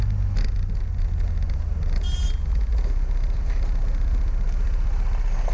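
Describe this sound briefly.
Motorcycle riding along a road with a camera on the bike: a steady low engine rumble and wind noise on the microphone.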